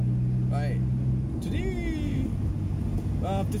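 Car engine droning steadily, heard from inside the moving car with road rumble underneath; its note drops about one and a half seconds in as the engine eases off. A few short vocal sounds break in.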